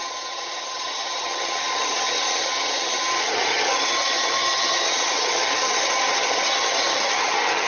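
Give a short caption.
Bench belt-and-disc sander running, with a wooden plane knob pressed against the abrasive as it is shaped, giving a steady hiss over the motor's hum.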